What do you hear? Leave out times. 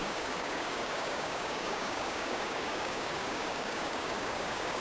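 Small mountain trout stream running steadily over rocks, an even rushing water sound.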